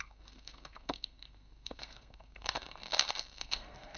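Close-up chewing of a Hi-Chew green apple fruit chew, with small sticky mouth clicks. Near the end comes a brief louder run of plastic candy-wrapper crinkling.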